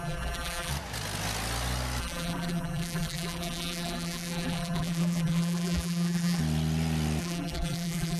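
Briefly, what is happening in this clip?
UAZ-452 'Bukhanka' van's engine revving under heavy load as it pulls through deep mud ruts, its pitch rising and falling with the throttle.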